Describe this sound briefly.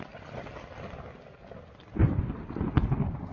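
Rain falling steadily on a lightweight tent's fly, heard from inside the tent.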